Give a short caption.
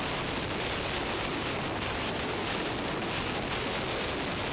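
Steady rush of wind buffeting the action camera's microphone while riding at speed, mixed with engine and road noise from the moving vehicle.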